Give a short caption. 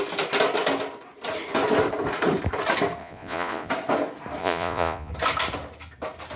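German Shepherd chewing and knocking about a plastic toy dump truck.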